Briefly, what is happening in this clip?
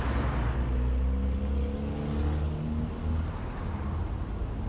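Car driving on city streets: a steady engine and road-noise rumble whose pitch steps up and down as it speeds up and slows.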